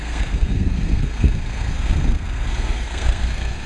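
A vehicle engine idling steadily, a low even rumble, with a single short knock about one and a half seconds in.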